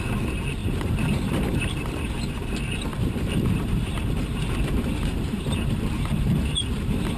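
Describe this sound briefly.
Low rumble and irregular thuds as a giant-scale RC Piper Cub is walked by hand across grass on its landing gear, with wind on the microphone; its engine is not running.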